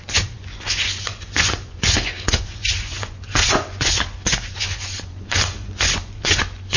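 A tarot deck (The Wild Unknown Tarot) being shuffled by hand: short, crisp flicks of cards slipping against cards, about three a second, unevenly spaced.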